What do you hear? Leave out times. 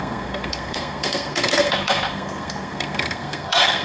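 Scattered metallic clicks and taps of bolts and a tool as the throttle body is fastened back onto the intake manifold.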